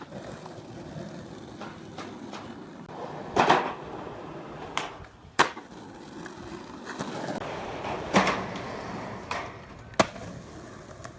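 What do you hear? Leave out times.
Skateboard wheels rolling on asphalt.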